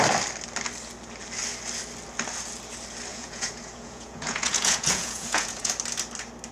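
Plastic crinkling and rustling as packaging is handled: one loud crinkle at the start, then a run of short crackling rustles from about four seconds in as a zip-top bag of flour-coated chicken thighs is picked up and handled.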